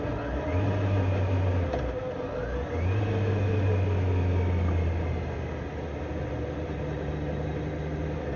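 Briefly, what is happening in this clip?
Kawasaki Z900's inline-four engine running while riding, its pitch rising and falling gently with the throttle.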